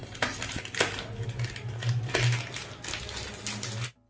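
Plastic packets crinkling and small items shifting as hands rummage in a desk drawer, over a low steady hum. Irregular crackles and clicks throughout, cutting off abruptly near the end.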